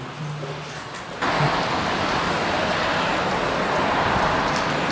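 Steady hiss of heavy rain falling on wet concrete and puddles, starting suddenly about one and a half seconds in. Before it there is a faint low hum.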